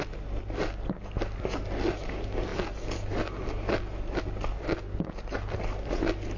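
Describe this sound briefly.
Refrozen shaved ice being crunched and chewed in the mouth, a dense run of crisp crunches close to a clip-on microphone. A steady low hum runs underneath.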